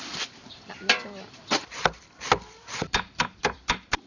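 Knife cutting carrots on a wooden chopping board: a run of sharp cutting strokes that come faster toward the end, several a second.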